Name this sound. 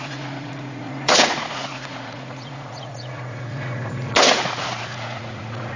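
rifle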